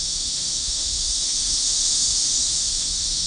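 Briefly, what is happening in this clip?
Steady high-pitched insect drone from the trees, with wind buffeting the microphone in gusts.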